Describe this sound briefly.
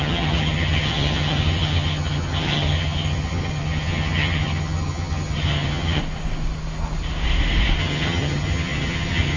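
Jet ski engine running steadily under way, a constant hum with water rushing and spraying and wind buffeting the mounted microphone.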